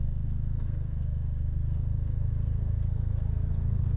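Mitsubishi Lancer Evolution IX's turbocharged four-cylinder engine idling with a steady, even low rumble, picked up by a dashcam mounted inside the stationary car.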